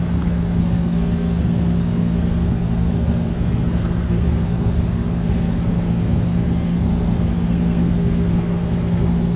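A steady low hum, like a transformer, fan or motor running, unchanging throughout with no distinct clicks or other events.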